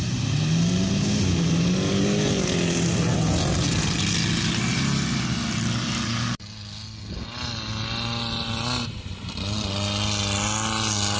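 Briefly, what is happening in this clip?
Engine of a 2020 Polaris RZR XP4 side-by-side running under way, its pitch climbing and dropping as the throttle is worked.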